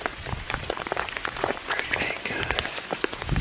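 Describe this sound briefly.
Rain pattering close to the microphone: many irregular sharp taps throughout.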